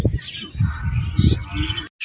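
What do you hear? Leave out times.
Many birds chirping at once in a dense chorus.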